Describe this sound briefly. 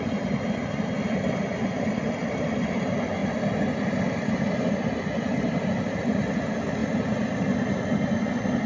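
Bottled-gas torch burning steadily as it singes the bristles off a slaughtered pig's hide.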